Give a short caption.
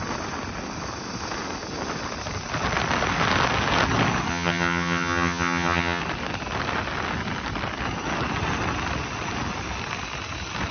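Wind rushing over the microphone on a fast zipline ride, mixed with the run of the trolley's pulleys along the steel cable.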